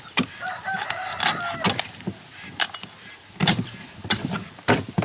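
Fowl calling, one short call between about one and two seconds in, among about eight sharp knocks at irregular intervals.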